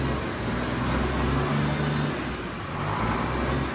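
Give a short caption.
1999 Cummins ISM-400 inline-six diesel engine running steadily on an engine stand, with a few brief louder bursts of noise over the steady running.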